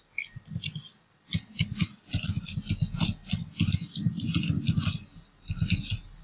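Computer keyboard typing: quick runs of key clicks with short pauses, densest in the middle.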